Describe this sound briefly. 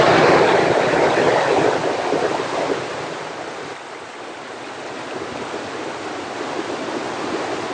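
A river flowing over a stony bed.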